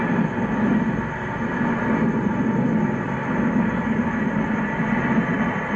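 Jet engines of a Boeing 747-400 taxiing: a steady whine over a low rumble.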